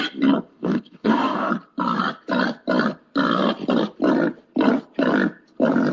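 Wild boar grunting in a quick, even series of short, rough grunts, about two or three a second: a boar's mating call.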